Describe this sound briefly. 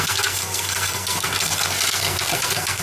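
Balloon whisk beating fruit purée in a stainless steel bowl.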